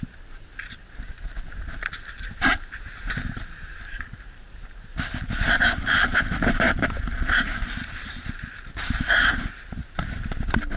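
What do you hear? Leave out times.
Footsteps crunching through snow and clothing and gear rubbing against a body-worn action camera.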